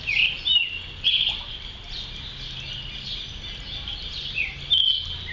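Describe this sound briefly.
Creamy-bellied thrush (Turdus amaurochalinus) singing.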